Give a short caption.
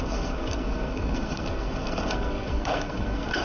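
Construction paper being handled and pressed into line by hand, with a few light clicks and taps.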